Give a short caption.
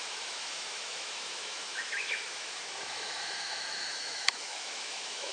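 Steady outdoor background hiss.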